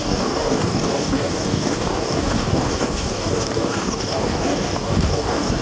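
LG dishwasher running its wash, heard from inside the tub: water jets spraying and splashing against the racks and dishes in a steady, even rush, heaviest in the low end.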